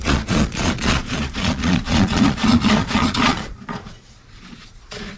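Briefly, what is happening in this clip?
Serrated bread knife sawing through a crusty home-baked loaf on a wooden chopping board.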